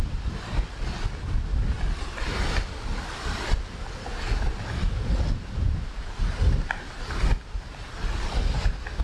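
Strong gusting wind buffeting the microphone: a loud low rumble that swells and drops with each gust.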